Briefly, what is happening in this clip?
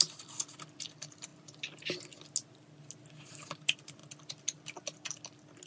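Close-miked chewing of crispy fried chicken and tteokbokki: quiet crunches and wet clicks.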